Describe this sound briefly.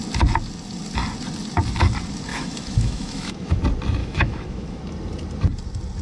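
Kitchen knife chopping onion and green onion on a wooden cutting board: irregular knocks of the blade on the board, some in quick runs.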